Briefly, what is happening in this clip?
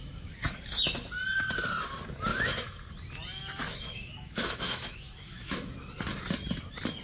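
Rapid, irregular sharp clicks and knocks of a hornbill's bill tapping against the camera at close range, mixed with short chirping bird calls that slide up and down in pitch.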